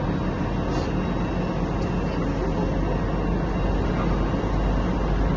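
Steady outdoor vehicle noise: an even, low rumble of traffic.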